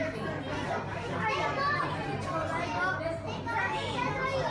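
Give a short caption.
Children's voices chattering and calling out over one another, with a steady low hum underneath.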